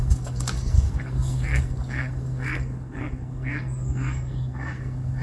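Mallard ducks quacking: a run of about ten quacks, roughly two a second.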